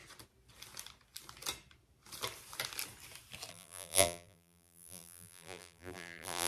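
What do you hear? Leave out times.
Surgical instruments being rummaged through by hand: irregular light clicks and knocks of the tools being moved.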